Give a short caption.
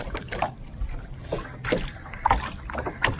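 Water sloshing around a small Gheenoe skiff's hull as it is turned in the current, with irregular knocks and clicks scattered throughout.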